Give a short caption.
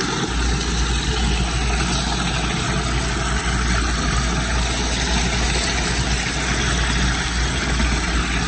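Muddy floodwater draining through a cleared storm-drain grate, a steady rushing with a deep rumble underneath.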